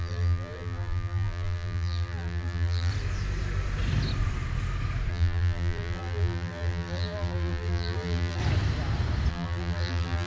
Centro Storico P.zza Pisanelli Tricase - Spring Old Afternoon
A spring afternoon in the old part of my city, sitting on a bench of Pisanelli Square, between birds chipping and old man's conversation.
There are also some cars passing by the road all around.